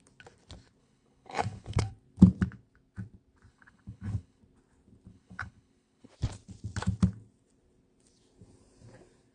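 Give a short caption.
Phone handling noise: irregular rustling, rubbing and knocks against the microphone as the phone is moved about by hand.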